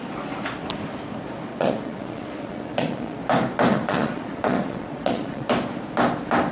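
A stylus tapping and scratching on an interactive whiteboard screen as letters are written: a string of sharp taps, one at a time at first, then about two a second from halfway on.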